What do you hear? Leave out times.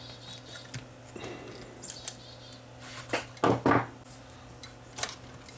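Small hand tools clicking and tapping on a camcorder circuit board as a capacitor is cut out and replaced.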